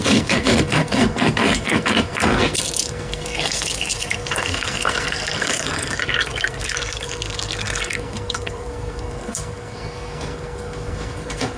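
Water poured into a clear plastic jug: a quick run of glugs for about two and a half seconds, then a softer hiss that fades about seven and a half seconds in. A faint steady hum runs underneath.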